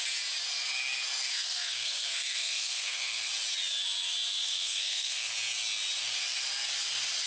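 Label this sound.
angle grinder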